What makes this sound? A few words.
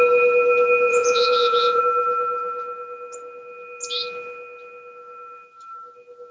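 singing bowl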